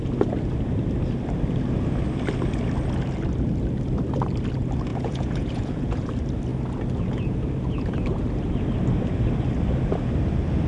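Wind on the microphone and sea water lapping and splashing lightly, with scattered small splashes over a steady low hum.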